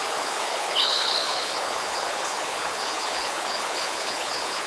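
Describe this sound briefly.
Outdoor ambience of a steady breeze.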